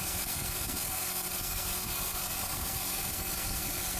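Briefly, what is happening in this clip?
Air compressor running steadily for spray painting: a machine hum holding several fixed tones over a low rumble, with an even hiss above.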